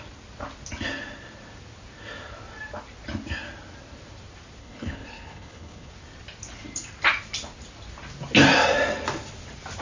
Content warning
I’m always chuckling at characters who vomit in shows because they usually just cough and spit up. Mine action is quite loud, violent, and rough. There’s really no way to do this stealthily.
ill, vomit, Natsot, sick, vomiting